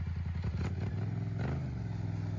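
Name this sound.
ATV engine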